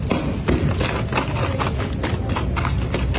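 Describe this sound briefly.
Paper-wrapped beedi bundles being handled and packed by hand into a small wooden box: paper rustling.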